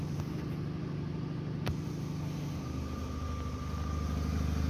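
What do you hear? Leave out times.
Car engine running with road noise while driving.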